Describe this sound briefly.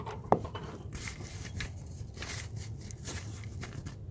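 Light metallic clicks and rattles of a slack, stretched timing chain being moved by hand against its sprockets and guides on a GM 3.6 High Feature V6, over a low steady hum.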